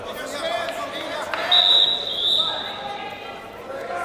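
A referee's whistle: one short, high blast about halfway through, among voices calling out in the hall.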